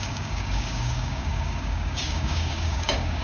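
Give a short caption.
Yakitori skewers sizzling over a commercial gas grill with charcoal, under a steady low rumble. A few sharp clicks are heard.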